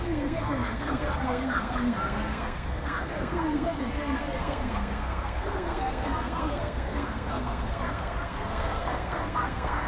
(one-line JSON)
{"title": "Jianggong Rd., 大甲區大甲里 - Walking on the road", "date": "2017-03-24 15:10:00", "description": "Temple fair market, Fireworks and firecrackers", "latitude": "24.35", "longitude": "120.62", "altitude": "61", "timezone": "Asia/Taipei"}